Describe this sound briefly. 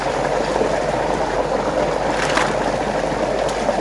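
Steady rush of swirling, flowing water, with three brief sharp clicks spread through it.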